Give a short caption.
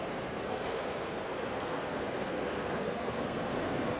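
Large ocean waves breaking into surf, a continuous steady wash of noise with no single crash standing out.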